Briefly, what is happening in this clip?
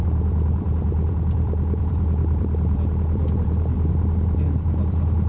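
Cessna 172M's four-cylinder Lycoming engine and propeller running at low power while the plane taxis, a steady loud drone heard inside the cockpit.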